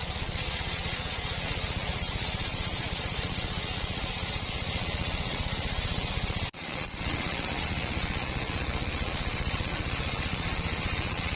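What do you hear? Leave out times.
Large band sawmill running and sawing lengthwise through a squared hardwood log.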